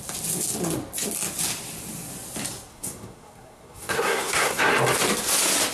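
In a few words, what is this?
plastic wrap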